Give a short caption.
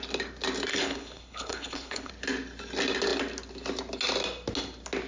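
Hard plastic toy cups and pieces knocking and clattering against a plastic baby activity table, in a run of irregular knocks.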